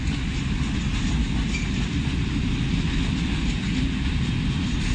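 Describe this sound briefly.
A train rolling past at steady speed: a continuous rumble of wheels on the rails, with irregular clicks as the wheels pass over rail joints.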